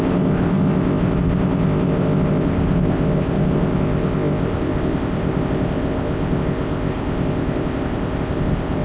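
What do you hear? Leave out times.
Steady drone of a 40-horsepower DC motor driving the overhead line shaft and countershaft belting, with several fixed tones.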